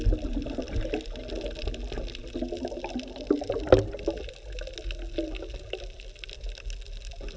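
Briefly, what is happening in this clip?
Water sloshing and gurgling over a low rumble.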